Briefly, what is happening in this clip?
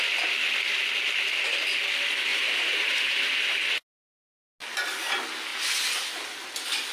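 Fish curry sizzling and bubbling in a metal pot.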